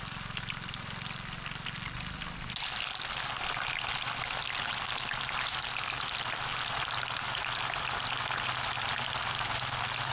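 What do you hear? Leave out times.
Tofu cubes deep-frying in hot oil in a pan.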